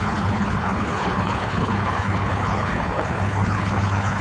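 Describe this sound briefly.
Steady outdoor background noise with a low, even hum, and small birds chirping now and then.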